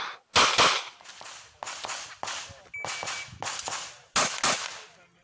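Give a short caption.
Rapid semi-automatic pistol fire in a practical shooting stage: shots come in quick pairs and short strings, separated by brief pauses as the shooter moves between targets.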